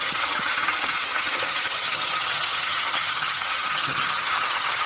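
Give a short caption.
Hot oil sizzling steadily around a whole fish shallow-frying in a non-stick pan.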